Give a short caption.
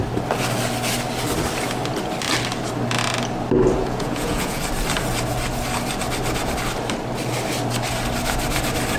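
A cloth wetted with rubbing alcohol rubbing back and forth over a CPU's metal lid, a steady scratchy wiping that cleans it ahead of the thermal paste.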